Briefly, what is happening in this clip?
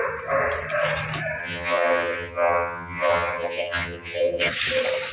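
Dogs barking in a shelter kennel block, faint and irregular, with a couple of sharp clicks.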